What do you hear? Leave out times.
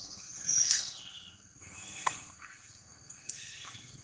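Forest ambience: a steady high insect drone.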